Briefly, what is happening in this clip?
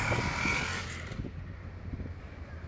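Road vehicles passing close by.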